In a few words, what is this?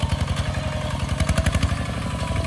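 walking tractor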